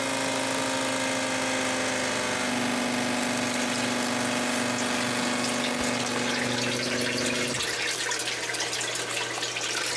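12-volt DC Tuthill transfer pump running with a steady electric-motor hum that steps up in level about two and a half seconds in, pumping biodiesel through a 10-micron filter. It cuts off suddenly about seven and a half seconds in, leaving liquid trickling and dripping in small irregular splashes.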